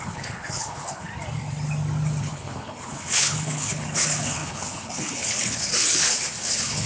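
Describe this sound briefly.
A low steady rumble that swells now and then, with faint murmuring voices and a few soft rustles of a cloth flag being folded by hand.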